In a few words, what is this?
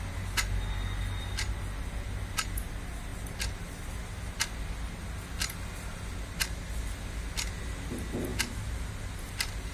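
clock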